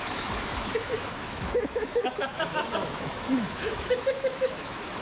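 Steady splashing and sloshing of water in a warm thermal swimming pool, with brief distant voices of other bathers about two seconds in and again near the end.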